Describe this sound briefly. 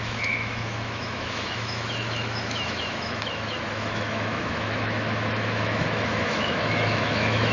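Two ÖBB Class 2016 diesel-electric locomotives running in tandem at the head of a freight train, approaching and drawing level. Their engines make a steady low hum that grows steadily louder as they near.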